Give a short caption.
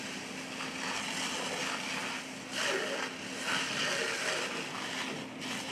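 Fire hose stream spraying onto a burning garbage pile, a continuous hiss that swells and fades, over an engine running steadily at one pitch.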